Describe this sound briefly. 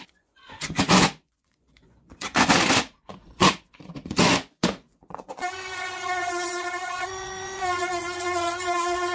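Power-tool work.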